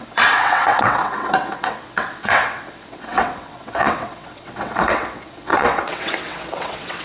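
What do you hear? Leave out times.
Metal food cans being handled and opened by their ring-pull tabs.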